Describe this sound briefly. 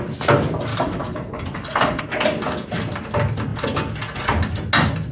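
Metal knocks, clunks and scrapes as a car's front K-frame is held up against the body shell and its bolts are started by hand.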